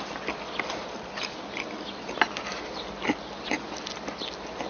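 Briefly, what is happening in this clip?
A person chewing a mouthful of rice and grilled white croaker, with many short, irregular clicks from the mouth and from wooden chopsticks picking at the food.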